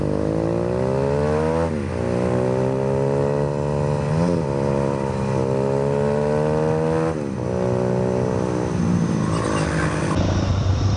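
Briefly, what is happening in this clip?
Trail motorcycle engine running under way, its pitch rising and falling again and again as the throttle opens and closes, with several quick drops in revs, over a steady rush of road and wind noise.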